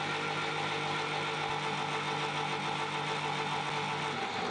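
Starter motor cranking the 1946 Willys CJ2A Jeep's Go-Devil four-cylinder flathead engine with the spark plugs out. It makes a steady, even whir with no compression pulses and stops just before the end. The engine is being spun over to build oil pressure and prime a new fuel pump.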